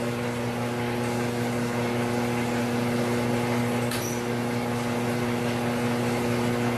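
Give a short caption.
Crankshaft grinding machine running: a steady motor hum under the hiss of the grinding wheel and coolant on a Triumph 650 unit crankshaft journal. The journal is damaged and out of round.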